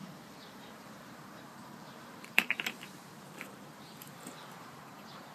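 A quick cluster of sharp clicks about two and a half seconds in, a plastic bottle lid clattering on wooden decking, with a few lighter ticks elsewhere. Faint bird chirps in the background.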